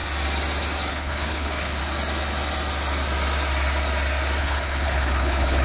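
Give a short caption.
Farm tractor engine running hard as the tractor churns through deep paddy mud.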